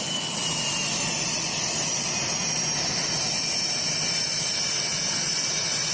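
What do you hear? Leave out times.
Boeing F/A-18 Hornet jet engines running as the jets taxi.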